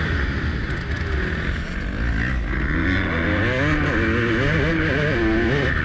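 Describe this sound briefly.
Motocross dirt bike engine ridden hard around a dirt track, its pitch rising and falling again and again as the rider revs up and backs off through the gears and turns.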